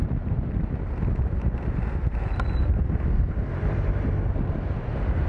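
Heavy wind buffeting on the microphone of a moving motorcycle, over the low rumble of its engine.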